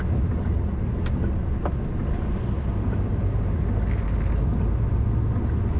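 Articulated lorry's diesel engine and road noise heard from inside the cab while driving, a steady low rumble.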